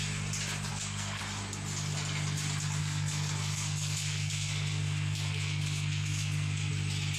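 Walnut-cracking machinery running: a steady electric-motor hum under a continuous crackle and rattle of nuts and shells passing through.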